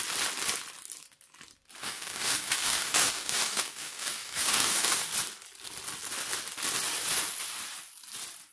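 Clear plastic zip bag crinkling and rustling as it is handled and opened by hand, with a short lull a little under two seconds in.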